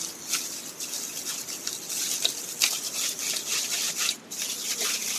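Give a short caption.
Dry straw rustling and crackling as gloved hands press and shape it into a round nest basket.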